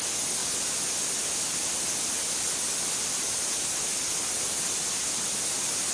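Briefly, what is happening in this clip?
Steady, loud hiss of a Quick Jet AV-70S CNC milling machine finish-cutting NAK80 mould steel, its spindle turning a small end mill at 12,000 rpm.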